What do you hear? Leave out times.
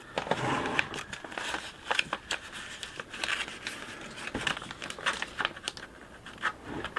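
Crinkling, rubbing and crackling of vinyl transfer tape and its paper backing being handled and peeled on a plastic bucket, in many short irregular clicks.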